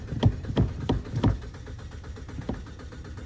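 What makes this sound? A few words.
car engine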